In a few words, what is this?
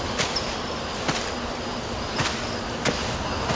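night ambience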